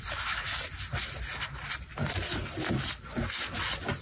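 Magic: The Gathering cards being flipped through by hand: faint, irregular soft slides and ticks of card stock as each card is moved across the stack.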